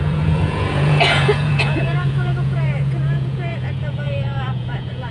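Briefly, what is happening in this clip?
Car engine and road noise heard inside the cabin of a moving car.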